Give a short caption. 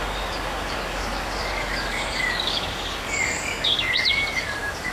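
Daytime forest ambience: several small birds chirping and trilling on and off over a faint steady hiss and low hum.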